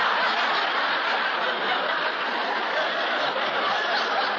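Large studio audience laughing loudly and without a break, a long sustained wave of laughter at a gag.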